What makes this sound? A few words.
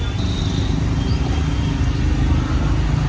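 vehicle engine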